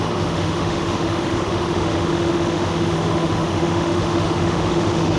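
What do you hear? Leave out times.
PKP SU42 diesel locomotive drawing slowly into the station with a train of double-deck coaches, its diesel engine running with a steady low hum that grows gradually louder as it approaches.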